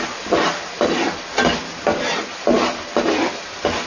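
A metal spoon stirring and scraping through spice paste frying in oil in a nonstick frying pan, about two strokes a second, over a steady sizzle. The masala is being fried down until the oil separates, with milk just added.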